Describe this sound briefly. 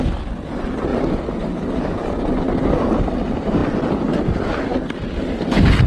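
Mountain bike rolling down a rough dirt trail.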